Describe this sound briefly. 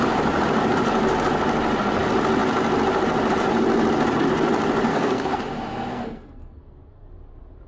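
Banknote counting machine running US $100 bills through at high speed, a steady whirring rattle.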